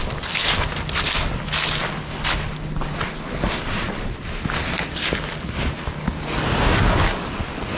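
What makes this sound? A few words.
footsteps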